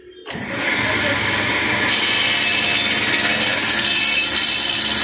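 Woodworking power machine starting up about half a second in and then cutting wood in a steady, loud, continuous run.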